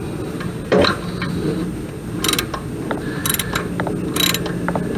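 Socket ratchet wrench being swung back and forth to snug down the distributor hold-down nut. It gives a sharp knock about half a second in, then short rattles of pawl clicks about once a second from halfway through.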